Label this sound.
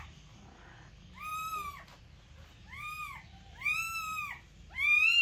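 cat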